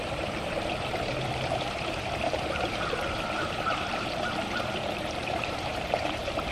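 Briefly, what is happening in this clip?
Shallow stream water running and trickling steadily over mud and grass.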